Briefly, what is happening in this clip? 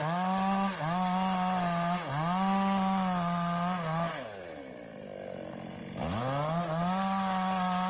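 New West 628 two-stroke chainsaw cutting felled sengon logs.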